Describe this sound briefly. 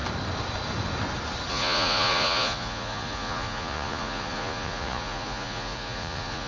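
Heat gun running with a steady whir of its fan blowing hot air, used to soften headlight protection film.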